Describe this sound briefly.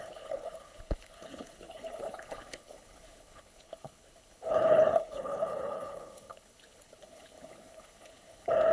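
A swimmer moving through the sea, heard underwater.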